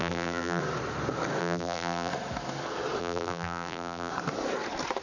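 Skateboard wheels rolling steadily over a concrete skatepark surface, with a sharp clack of the board near the end.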